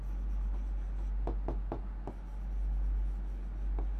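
Handwriting on a board: a few short, scratchy writing strokes come about one and a half to two and a half seconds in. Under them runs a steady low hum.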